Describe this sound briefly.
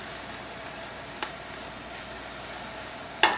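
Diced onions sautéing in canola oil in a hot stainless-steel stock pot: a steady sizzle, with the utensil stirring them now and then.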